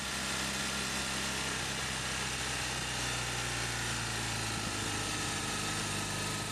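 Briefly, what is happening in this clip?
BMW R1200ST motorcycle's flat-twin engine running under way, its note rising and falling with the throttle.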